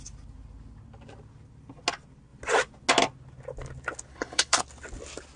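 Plastic shrink wrap crinkling and tearing as a sealed trading-card box is unwrapped by hand. It comes as a scattered run of short crackles and snaps starting about one and a half seconds in, over a steady low hum.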